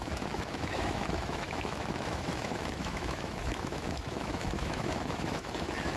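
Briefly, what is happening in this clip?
Steady rain falling on a tarp shelter, a dense hiss made of countless fine drop-clicks, with a few short low thumps now and then.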